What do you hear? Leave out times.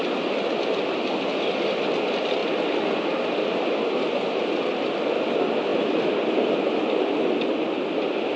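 Steady, loud outdoor noise picked up by a nest-camera microphone, even throughout, with no distinct calls or knocks.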